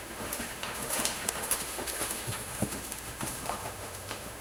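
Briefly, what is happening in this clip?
Horse's hooves walking on the sand footing of an indoor arena, soft irregular footfalls.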